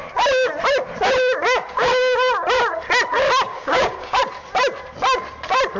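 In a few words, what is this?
dog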